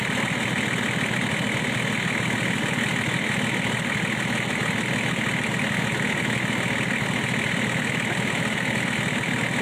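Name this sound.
car engine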